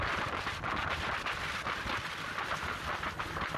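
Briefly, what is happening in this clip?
Steady rush of wind buffeting the microphone and water rushing and splashing along the hull of a boat running at speed, with a constant crackling spray-like texture.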